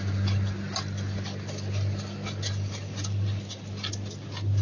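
A horse's hooves stepping at a walk on a sandy gravel path: light, irregular clicks over a steady low hum.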